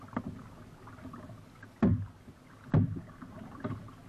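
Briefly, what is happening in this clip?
Kayak paddle strokes: a double-bladed paddle dipping and splashing alongside a sit-on-top kayak, with water swishing and dripping between strokes. A few sharp knocks stand out.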